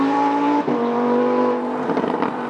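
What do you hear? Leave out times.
Lamborghini Huracan Performante Spyder's V10 engine accelerating hard, again and again. The pitch climbs through each gear and drops sharply at every upshift.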